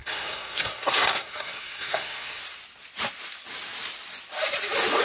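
Rustling and handling noise with a few sharp knocks, the loudest about a second in.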